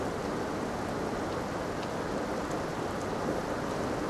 from/behind window, Novigrad, Croatia - morning rain, seaside window